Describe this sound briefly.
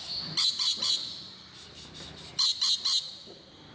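Rainbow lorikeet calling in bursts of rapid, harsh chattering notes.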